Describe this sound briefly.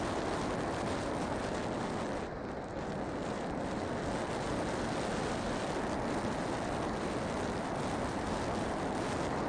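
Onboard sound of a Multiplex Blizzard RC model plane in flight.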